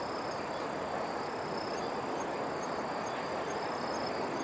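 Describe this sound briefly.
Insects chirping in short, repeated trills over a steady wash of outdoor background noise.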